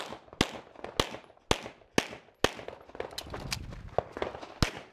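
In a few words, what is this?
pistol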